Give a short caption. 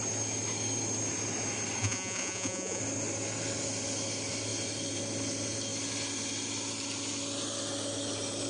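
Vacuum excavation truck running steadily.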